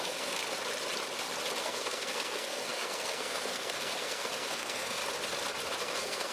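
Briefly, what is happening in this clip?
Water gushing steadily from the discharge pipe of a newly drilled 200-metre borehole and splashing onto the ground.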